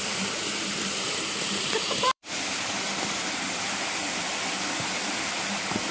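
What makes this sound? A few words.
hiss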